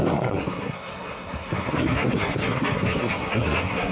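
Pit bull panting hard after exercise: quick, even breaths, about five a second, clearest in the second half. A louder, close rush of breath at the very start.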